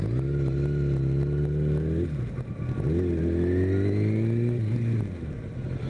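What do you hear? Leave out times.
Kawasaki Ninja ZX-6R's inline-four engine pulling hard.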